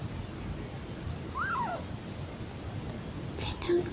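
A young kitten gives one short, faint mew that rises and then falls in pitch, about one and a half seconds in. A few soft scratchy clicks follow near the end.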